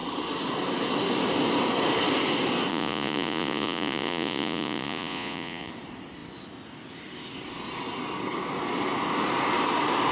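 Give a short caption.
Kingcat RC model jet's turbine running while the model taxis, a high whine that glides up and down in pitch and swells and fades several times.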